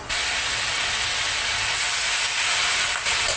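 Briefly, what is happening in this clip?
Bell pepper, black fungus and sliced pork sizzling in a hot wok while a metal spatula stirs them, with scattered sharp scrapes and knocks of the spatula against the pan.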